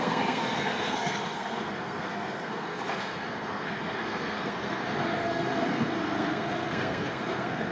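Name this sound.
train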